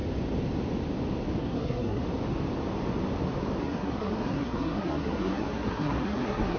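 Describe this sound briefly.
Breaking surf and foaming water rushing around the hull of a small fiberglass boat in the waves, with wind buffeting the microphone.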